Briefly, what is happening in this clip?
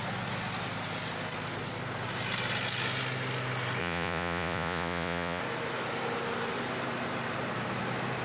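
Tracked rice combine harvester running steadily under load.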